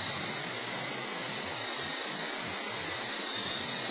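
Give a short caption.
Esky CO-Comanche coaxial RC helicopter in flight: its small electric motors give a steady high whine over the hiss of its rotors, the pitch wavering slightly with throttle.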